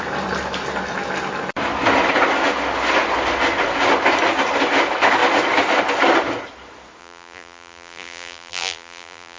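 Hotpoint front-loading washing machine drum tumbling a wash: water sloshing with rapid clicks and knocks for about five seconds, then stopping suddenly. Before that, a short stretch of steady hiss from pots simmering on an electric stove.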